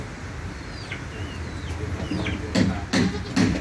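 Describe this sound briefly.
Chicks peeping, with short falling chirps.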